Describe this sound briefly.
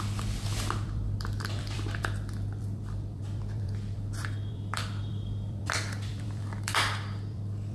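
Plastic wrapping of egg-shaped chocolate candies being handled and torn open.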